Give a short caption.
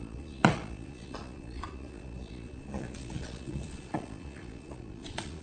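A handful of irregular sharp knocks and taps.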